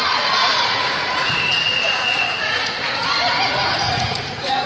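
Spectators and players shouting and cheering over one another in a gym during a volleyball rally. One high, held note lasts about a second partway through, and a few sharp knocks come near the end.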